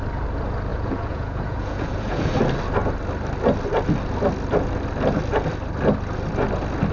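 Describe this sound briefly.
Honda outboard motor running steadily, pushing the boat at trolling speed.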